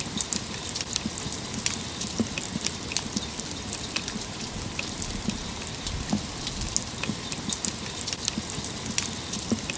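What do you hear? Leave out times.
Steady rain falling, with many close drops landing as sharp, irregular ticks over a continuous hiss.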